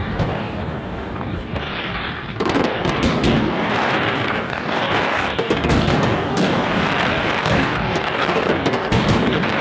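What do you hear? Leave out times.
Fireworks display.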